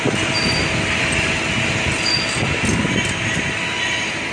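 Boom truck's engine and hydraulics running steadily as the aerial basket is moved, a low rumble with a steady hum and a few low knocks.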